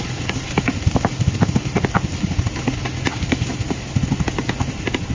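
Chopped onion, scallion and sweet pepper sautéing in hot olive oil in a frying pan, a faint steady sizzle, while a wooden spoon stirs them, knocking and scraping against the pan in a run of irregular light taps, a few each second.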